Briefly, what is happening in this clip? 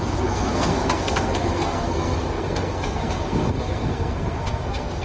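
Alsthom diesel locomotive running as it moves slowly through the station yard.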